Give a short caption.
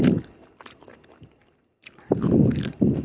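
Close-up eating of stir-fried yellow noodles in gravy.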